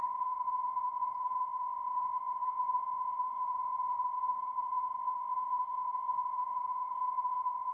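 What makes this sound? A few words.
test tone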